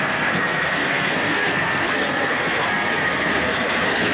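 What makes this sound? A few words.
floodwater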